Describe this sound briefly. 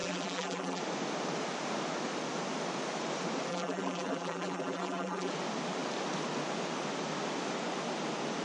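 Fast creek current rushing over a rocky riffle close to the microphone, a steady even roar of moving water.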